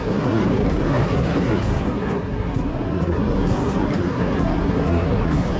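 Sea waves washing against the shore, swelling a little about half a second in, with wind buffeting the microphone.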